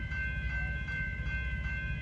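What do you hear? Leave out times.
Level crossing warning bell ringing in a fast, even ding-ding rhythm while the crossing is active, over a steady low rumble.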